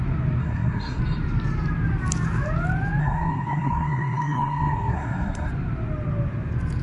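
A siren wailing in slow rising and falling glides, with one long sweep that climbs from about two and a half seconds in, holds, and falls away near the end, over a steady low rumble.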